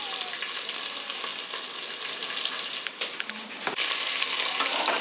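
Onion, garlic and curry leaves frying in hot oil with mustard seeds, cumin and dried chilli in a pressure cooker: a steady sizzle with a few sharp clicks as the tempering is stirred. The sizzle grows louder about four seconds in.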